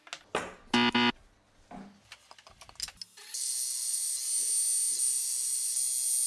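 Bandsaw cutting through a thick block of wood: a steady high hiss with a thin whistling tone, starting about three and a half seconds in. Before it, a short high-pitched squeak about a second in.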